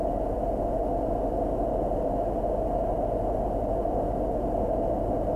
Tarbert, UK - Ferry drones
Vibrations recorded on a ferry to the Isle of Islay.
Recorded with a Sound Devices MixPre-6 mkII and a LOM Geofón.
Alba / Scotland, United Kingdom